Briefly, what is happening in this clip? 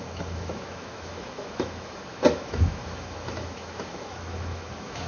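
Hands pressing and spreading oiled parotta dough on a steel plate.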